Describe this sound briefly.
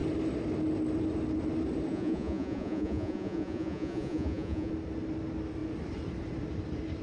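Boeing 787-9 Dreamliner's twin turbofan engines running at taxi power.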